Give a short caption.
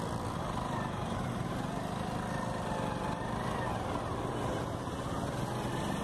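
A vehicle engine running with a steady low drone, its pitch sliding up and down.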